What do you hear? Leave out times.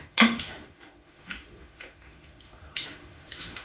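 Spoons and chopsticks clinking and scraping against ceramic bowls and a metal tray, with short eating noises, as two people eat rice cake soup. The clinks come scattered and irregular.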